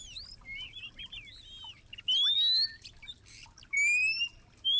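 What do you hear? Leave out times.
Female Oriental magpie-robin calls.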